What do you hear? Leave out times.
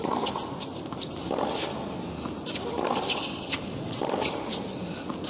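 Tennis rally on a hard court.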